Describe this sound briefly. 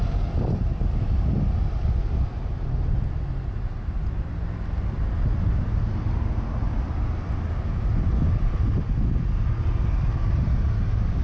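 Steady low rumble of wind and road noise on a moving action camera.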